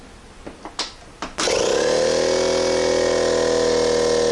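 Husky 41004 portable air compressor switched on about one and a half seconds in: its electric motor and piston pump start abruptly and run with a steady pitch, pumping up the tank. A few clicks come just before it starts.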